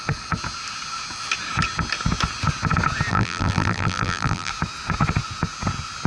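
Irregular light clicks and knocks from the catcher-worn camera rubbing and shifting on its mount as the catcher moves, over a steady high hum.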